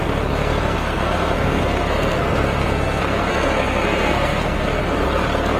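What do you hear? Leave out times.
Diesel engine of a John Deere 3036EN compact tractor running steadily while pulling a cultivator through the soil.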